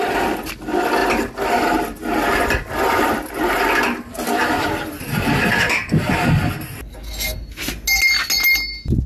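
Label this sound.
cable machine pulley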